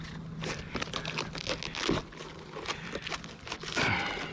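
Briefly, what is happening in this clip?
Crackling and crunching of rotten dead wood being chipped and broken away by hand around a tree hole.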